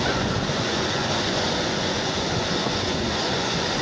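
Steady running noise of a moving train, heard from inside the carriage.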